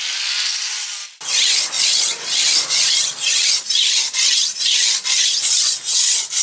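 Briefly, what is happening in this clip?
Angle grinder with a green sanding disc grinding a steel rebar sword, a steady rasping with a wavering motor whine.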